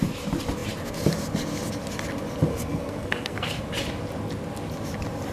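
Four-week-old standard poodle puppies scrabbling on fleece blankets and mouthing a plush toy: scattered faint scratches, ticks and rustles at irregular moments, over a steady low hum.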